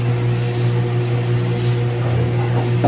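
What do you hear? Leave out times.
Steady low electrical hum.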